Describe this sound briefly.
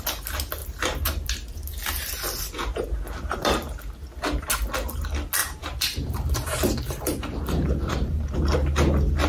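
Close-up eating sounds: fried crab shell cracked and pulled apart by hand, with crunching and chewing as a run of sharp clicks.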